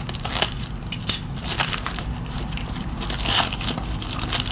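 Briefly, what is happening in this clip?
Black plastic bag wrapping crinkling and crackling as it is cut open with scissors and pulled off a cardboard box.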